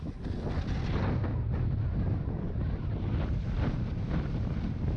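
Wind buffeting an action camera's microphone during a fast ski descent: a heavy, steady rumble. Over it comes a series of hissing scrapes as the skis turn on the snow.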